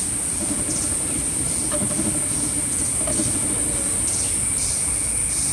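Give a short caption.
Dense insect chorus.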